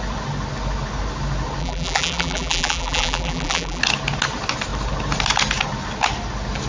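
Plastic Bubble Tape gum container handled and prised open by hand. About two seconds in, a run of irregular sharp clicks and crackles begins, from plastic and paper seal being worked, and goes on until near the end.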